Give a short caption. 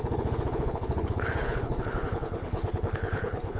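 Motorcycle engine running at low speed with a steady, even beat as the bike rolls slowly over a dirt lot.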